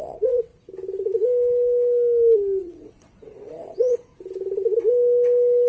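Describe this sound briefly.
A puter pelung, a domestic dove bred for its long drawn-out coo, cooing over and over. Each call is a couple of short notes.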